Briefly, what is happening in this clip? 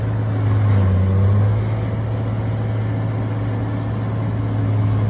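Tub grinder's diesel engine running steadily under load as it grinds hay.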